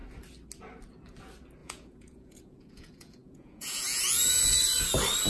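The small electric motor and propellers of a hand-held levitating toy helicopter start up suddenly about three and a half seconds in: a high whirring whine whose pitch dips and rises again near the end. Before that, only faint room sounds with a few light clicks.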